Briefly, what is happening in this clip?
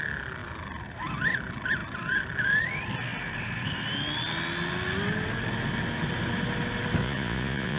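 Helion Animus 18SC RC short-course truck driving on pavement: the electric drivetrain whines, rising and falling in pitch with the throttle.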